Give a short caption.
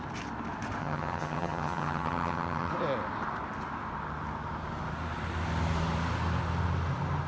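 Cars passing on a road.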